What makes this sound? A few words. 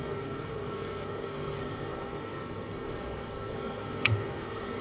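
wood lathe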